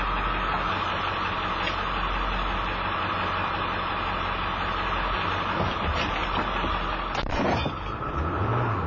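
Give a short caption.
Car interior noise.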